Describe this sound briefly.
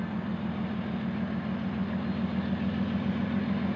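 An approaching train's locomotive gives a steady low rumble that slowly grows louder.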